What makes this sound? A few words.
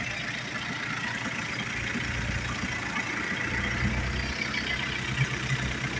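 boat engine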